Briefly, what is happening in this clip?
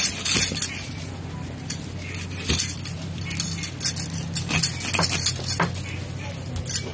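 Stacked bangles on both wrists jingling and clinking in irregular bursts as the hands work, with occasional sharp clicks from a knife cutting the rind off a pineapple.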